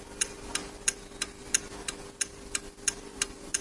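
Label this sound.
flasher relay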